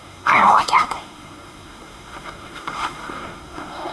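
A brief soft, whispered voice about half a second in. Then a few faint small ticks as the stiff cardboard page of a board book is turned.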